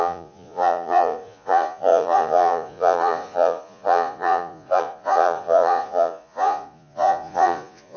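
Central Asian Shepherd Dog barking repeatedly, about two barks a second, stopping near the end.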